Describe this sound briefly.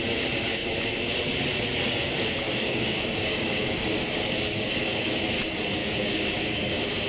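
Aircraft engine humming steadily overhead, its pitch drifting slowly, over a steady high hiss.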